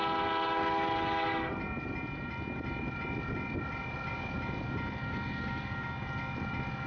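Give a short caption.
A Union Pacific diesel freight locomotive's air horn sounds the grade-crossing signal of long, long, short, long blasts, the last blast dropping in pitch as the lead unit passes.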